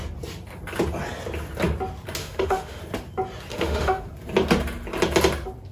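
A run of short creaks and squeaks as a stripped 1967 Pontiac Firebird is shoved along on small four-caster furniture dollies under its wheels. The casters and the car strain under each push.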